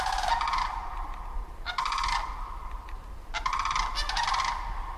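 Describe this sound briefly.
A flock of Canada geese honking.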